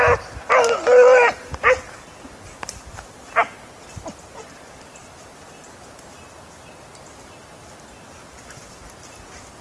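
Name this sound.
dog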